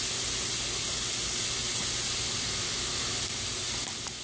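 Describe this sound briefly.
High-pitched insect buzzing that holds steady throughout.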